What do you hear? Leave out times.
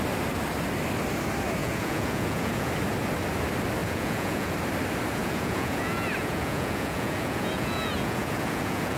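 Overflow water rushing steadily down a sloping concrete dam spillway, churning into white water.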